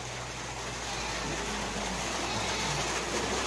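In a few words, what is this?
engine parts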